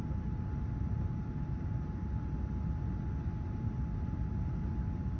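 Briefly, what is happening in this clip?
Steady jet engine and airflow rumble heard inside an airliner cabin during descent, with one constant mid-pitched hum running through it.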